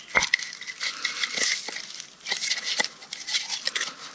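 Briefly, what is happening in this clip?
A digging tool striking into the earth of a pit.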